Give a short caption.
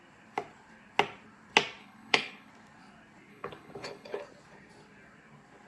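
A knife chopping down through blocks of kinetic sand and striking the wooden tabletop.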